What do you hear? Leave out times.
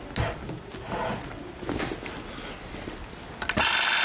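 Square steel tube clinking and clanking against the steel vise jaws of a metal cold saw as it is set in and clamped.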